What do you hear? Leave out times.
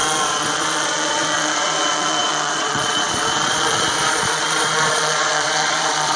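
Hexacopter drone with six U7 brushless motors and 18-inch propellers, humming with several steady tones.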